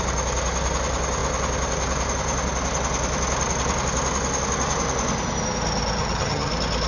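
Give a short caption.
Shantui SD22 crawler bulldozer's diesel engine running steadily under load as the dozer pushes a pile of soil with its blade.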